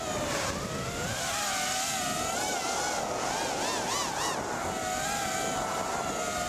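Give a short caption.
Four Cobra 2204 2300kv brushless motors spinning 5x4x3 tri-blade props on a 5-inch FPV racing quadcopter, heard from its onboard GoPro: a whine that follows the throttle.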